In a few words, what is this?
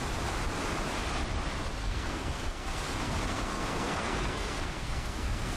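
ocean waves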